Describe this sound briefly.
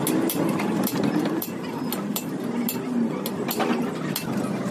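Hand sanding of dried body filler on a car's sheet-metal panels with sandpaper on a block.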